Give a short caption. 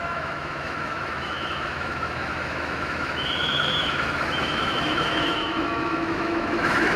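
A diesel-electric locomotive running light along the platform track. Its engine and wheel noise grow louder as it approaches and passes.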